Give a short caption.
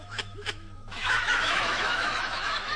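Laughter in quick, giggling bursts.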